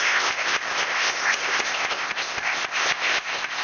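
Applause: many people clapping at once in a dense, steady patter that holds at an even level.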